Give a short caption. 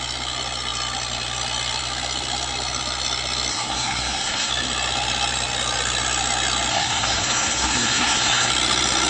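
Fiat 640 tractor's diesel engine running steadily while it pulls a rotavator through ploughed soil, growing steadily louder as the tractor comes up close.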